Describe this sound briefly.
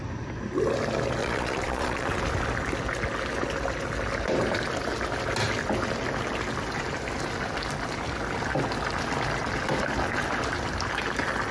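Chicken curry in thick gravy sizzling and bubbling in a pan, with a metal spoon stirring it and clicking against the pan now and then.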